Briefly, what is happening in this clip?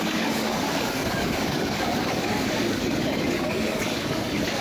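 Street ambience: the steady noise of road traffic with indistinct voices of people walking by.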